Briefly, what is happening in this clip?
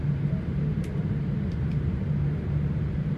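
Airliner cabin noise while taxiing: a steady low drone from the jet engines at idle and the cabin air.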